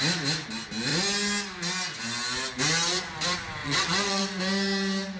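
Dirt bike engine revving as it rides off: the pitch climbs, holds and drops back several times.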